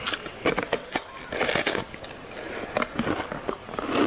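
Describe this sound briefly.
Biting and chewing a slab of frosty white ice.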